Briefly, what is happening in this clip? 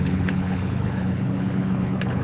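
KBO Breeze e-bike being ridden at speed.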